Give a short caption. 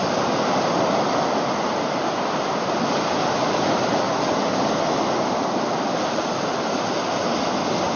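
Sea surf.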